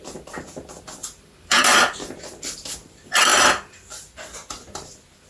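Thin warqa pastry sheets rustling as they are folded over the filling in a round baking dish: two short rustling bursts about two and three and a half seconds in, with light taps and crinkles between.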